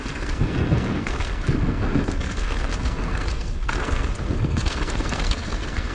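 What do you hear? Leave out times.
Steady wind rumble buffeting the microphone, over the hiss and scrape of skis sliding on snow during a downhill run.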